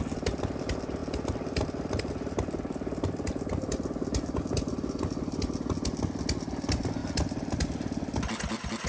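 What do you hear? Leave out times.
Old single-cylinder stationary farm engines running, heard in several abrupt cuts. For much of the time it is an even beat of sharp firing knocks.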